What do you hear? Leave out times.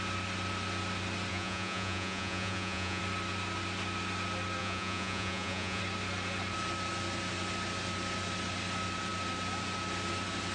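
Fire engine running steadily at the scene: a constant engine drone with a steady high whine over it.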